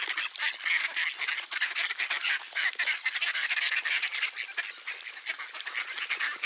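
A flock of mallard ducks quacking and chattering, many short calls overlapping without a break.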